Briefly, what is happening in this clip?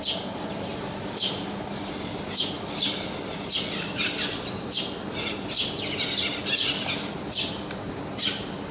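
Eurasian tree sparrow chirping.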